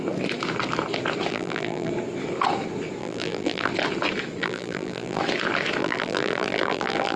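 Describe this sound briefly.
Hands squeezing and kneading thick wet soap lather around a soaked bar of soap.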